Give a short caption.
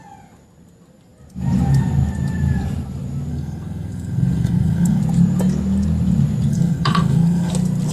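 A hand mixing rice and chopped meat in a stainless steel dog bowl.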